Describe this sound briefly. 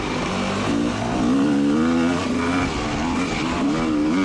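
Motorcycle engine running hard and revving up and down continuously as the throttle is worked.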